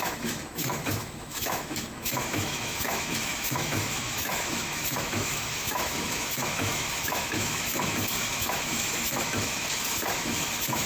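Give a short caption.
Automatic explosion-proof bottle filling and capping machine running.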